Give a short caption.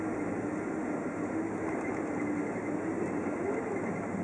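Boeing 767 cabin noise during the landing rollout.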